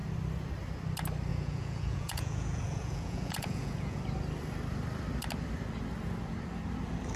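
Low steady rumble of a diesel railcar's engines in the distance. Four short sharp clicks come about one, two, three and five seconds in.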